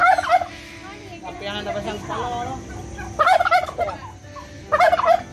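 Turkeys gobbling: three loud gobbles of about half a second each, one near the start, one in the middle and one near the end, with quieter calls between them.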